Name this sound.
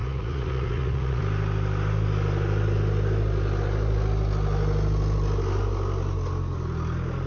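jeep engine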